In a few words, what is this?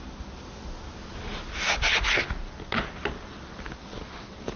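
dough handling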